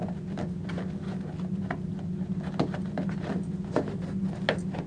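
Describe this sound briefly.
Hands pressing a motorcycle helmet's cheek pad and liner into place at its snaps: faint scattered clicks and rustles of fabric and plastic.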